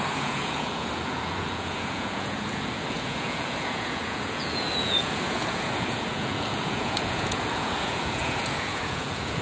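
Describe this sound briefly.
Steady background noise of road traffic.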